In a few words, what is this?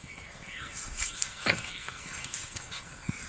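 frying oil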